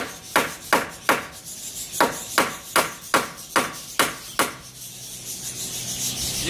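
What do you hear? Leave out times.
Hammer driving nails into the wooden boards of the stair-step forms.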